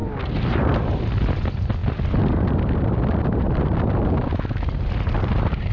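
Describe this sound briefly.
Strong wind buffeting the camera microphone, loud and continuous with a heavy low rumble.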